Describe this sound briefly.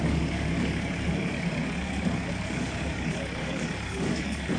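Farm tractor's diesel engine running steadily as it rolls slowly past pulling a float.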